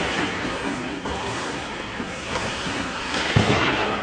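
Ice hockey rink sound during play: a steady hiss of skates on the ice, with a louder scrape and thud about three and a half seconds in and a sharp click near the end.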